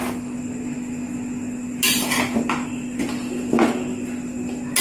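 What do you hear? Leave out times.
A metal spoon scraping through cooked rice and clinking against the side of a large aluminium pot.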